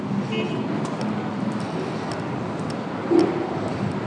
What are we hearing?
Soundscapes > Urban
Soundscape in the Puerto neighborhood of Valparaiso. We hear footsteps, metalic doors, people chatting in the distance and the sound of a cumbia through a device.